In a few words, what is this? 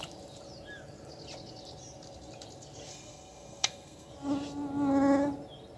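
insect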